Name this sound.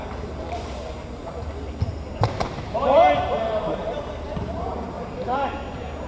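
sword fencing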